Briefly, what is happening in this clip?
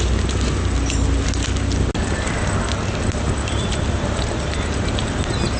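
Wood fire crackling under a large lidded aluminium cooking pot, with a few sharp pops scattered through, over a steady high, finely pulsed tone in the background.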